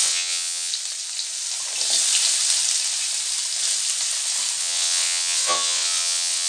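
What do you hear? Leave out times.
Chopped onions hitting hot oil with a loud sizzle, settling into a steady frying hiss as they sauté with fennel seeds in a metal kadai.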